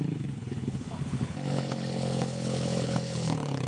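Honda Grom's small single-cylinder engine running: its note falls as the bike slows at the start, then holds steady from a little before halfway and eases off near the end.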